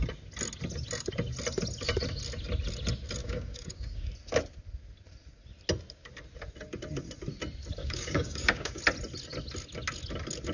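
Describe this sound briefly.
Hand ratchet wrench clicking in runs as it is worked on the bolts behind a car's rear wheel hub assembly.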